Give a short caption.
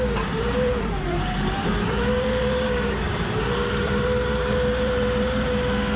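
Truck-mounted forklift's engine revving up and down as it manoeuvres under load.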